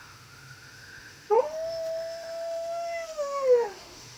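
Alaskan malamute howling once: a long howl starting about one and a half seconds in, sliding up at the start, holding a steady pitch, then falling away near the end.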